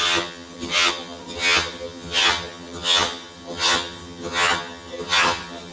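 Utility knife blade slitting the plastic wrap on a stack of cardboard card boxes, one box after another: seven quick, even swipes about three-quarters of a second apart, then a couple of light clicks near the end.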